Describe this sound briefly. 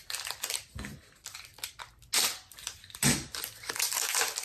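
Foil wrapper of a Pokémon Rebel Clash booster pack being torn open and crinkled in the hands, a run of sharp crackling rustles.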